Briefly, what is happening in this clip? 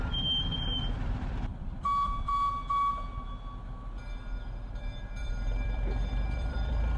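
Plymouth gasoline switcher locomotive running as it pulls a caboose, with four horn blasts.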